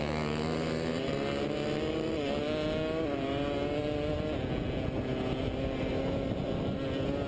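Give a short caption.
Sport quad (ATV) engine ridden hard across sand, revving up and dropping back again and again.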